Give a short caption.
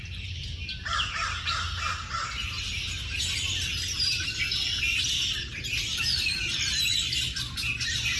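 Many wild birds chirping and calling over one another, with a low steady rumble underneath.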